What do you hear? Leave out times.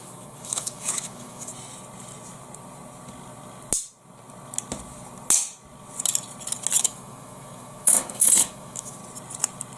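Plastic ruler being snapped apart by hand: a string of sharp cracks at irregular intervals as small pieces break off one after another.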